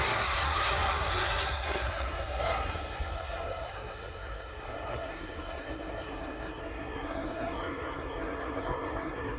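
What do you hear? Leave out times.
Boeing 777 twin-jet with GE90 engines at takeoff thrust, lifting off and climbing away.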